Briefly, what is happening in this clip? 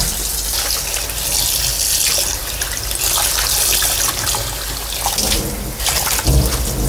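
Tap water running and splashing in a basin as salted napa cabbage is rinsed by hand.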